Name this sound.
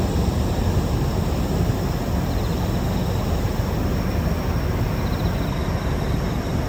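insects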